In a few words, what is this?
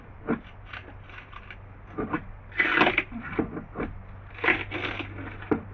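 plywood floor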